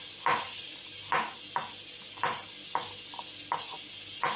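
Kitchen knife slicing garlic cloves on a wooden chopping board: a sharp knock of the blade on the board with each cut, about eight cuts at an uneven pace of roughly two a second.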